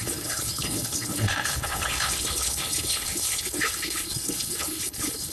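Tap water running into a sink over a small metal combi-boiler filter being scrubbed with a toothbrush, with scattered small ticks and one sharp click about a second in.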